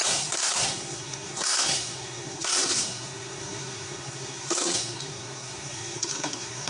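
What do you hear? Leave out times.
Cordless Milwaukee ratchet running in five short bursts, tightening the nut on the lever handle's pivot to set the handle's tension. A few light clicks come before the bursts.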